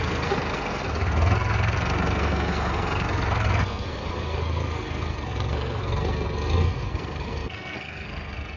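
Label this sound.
diesel engine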